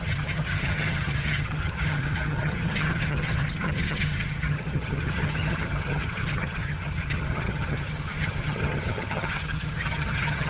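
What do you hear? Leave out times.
Snowboard sliding and carving down groomed snow.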